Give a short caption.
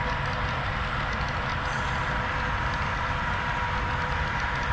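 HO scale model train running on the layout, its DCC sound decoder playing a steady diesel-engine sound over a constant whine.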